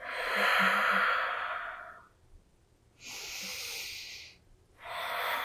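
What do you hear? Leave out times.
A woman's slow, audible yoga breathing, paced with slow seated twists.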